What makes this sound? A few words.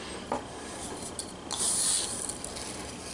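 salt sprinkling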